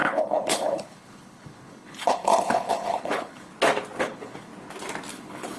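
A voice calling out at the start, then a second drawn-out call about two seconds in, with a few sharp knocks, the loudest about four seconds in.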